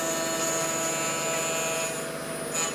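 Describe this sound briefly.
Spindle of a home-built CNC router running an end mill through an aluminium plate: a steady whine with cutting noise.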